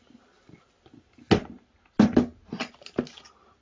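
A few sharp clicks and knocks of a plastic power-tool battery housing being handled and test-fitted, the loudest a little over two seconds in.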